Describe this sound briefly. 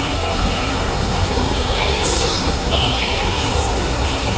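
Wild birds calling and singing in a forest, many short chirps and trills, some rising or falling, overlapping throughout, over a steady low background noise.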